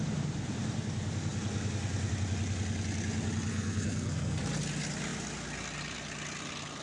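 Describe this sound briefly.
Diesel locomotive engine running as the train approaches: a steady, loud low drone over a hiss of rail noise.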